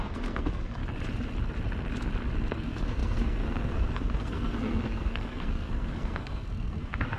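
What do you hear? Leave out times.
Mountain bike riding over a dirt trail, with wind rumbling on the microphone and scattered short ticks and rattles from the bike and tyres.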